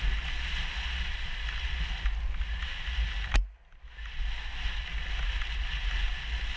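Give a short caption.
Wind buffeting a helmet-mounted camera's microphone on a mountain-bike descent, mixed with the hiss and rumble of tyres rolling over gravel and dirt trail.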